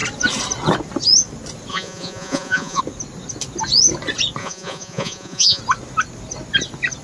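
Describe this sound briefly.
Young grey francolins pecking at crumbled feed on bare ground: sharp taps of beaks on the earth mixed with many short, high chirps and soft clucks.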